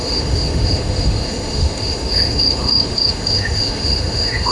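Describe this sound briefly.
Night chorus at a waterhole.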